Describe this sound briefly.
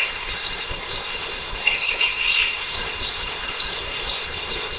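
Wild birds singing: several different birds chirping and trilling over a steady background hiss.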